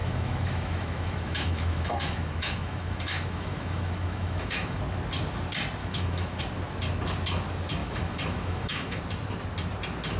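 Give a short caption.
Scattered sharp metallic clicks and clinks of a 12 mm wrench working a nut loose on a motorcycle's rear wheel, over a steady low hum.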